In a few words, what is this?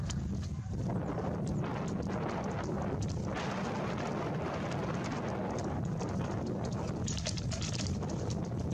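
horse hooves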